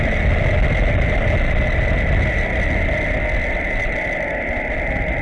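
Zip line trolley's pulley wheels running fast along a steel cable: a loud, steady whir with a high-pitched hum, over low wind rumble on the microphone.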